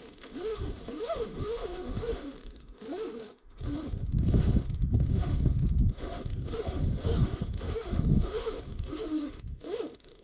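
Spinning reel's drag giving line to a hooked sturgeon, a buzz whose pitch rises and falls again and again as the fish pulls, over low wind rumble on the microphone.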